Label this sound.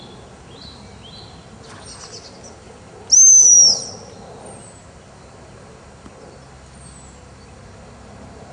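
dog whistle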